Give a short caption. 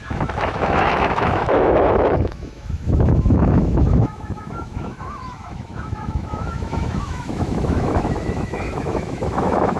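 Wind buffeting the microphone in uneven gusts.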